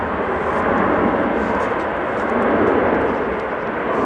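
Boeing 737-800's CFM56-7B turbofan engines at takeoff thrust during the takeoff roll: a steady rushing roar that swells and eases slightly.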